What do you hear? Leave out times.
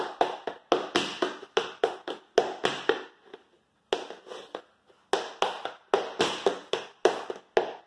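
Metal taps on tap shoes striking a wooden floor in quick runs of riffs.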